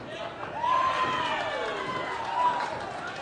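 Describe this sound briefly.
Candlepin bowling alley: balls knocking and clattering into pins and lanes several times.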